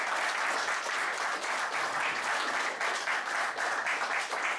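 An audience applauding, many hands clapping steadily at an even level.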